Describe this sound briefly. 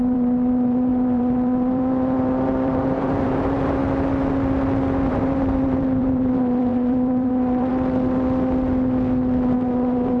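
Model airplane's motor and propeller running at a steady high pitch, heard from a camera riding on the plane.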